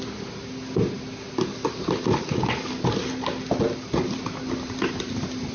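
Irregular knocks and clicking taps of a Kuvasz puppy moving about on a wooden floor, its paws and claws striking the boards, starting about a second in.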